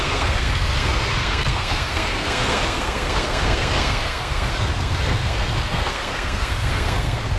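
Wind buffeting the microphone: a loud, low rumble that swells and dips, over a steady rushing hiss.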